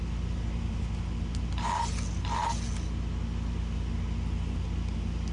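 Furby knockoff toy's internal motor and gear mechanism creaking twice, about one and a half and two and a half seconds in, as it moves; the uploader says this mechanism struggles to blink and lets the beak snap shut. A steady air-conditioner hum runs underneath.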